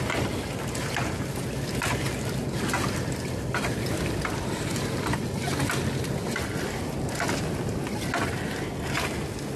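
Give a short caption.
Small fishing boat on the water, with a steady low wash of water and scattered knocks and taps against the boat while a sinking fishing net is hauled aboard.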